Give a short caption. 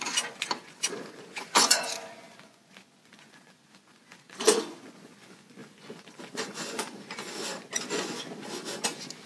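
Scattered clicks and light metallic knocks from handling a kerosene heater and its lighter while getting it ready to light.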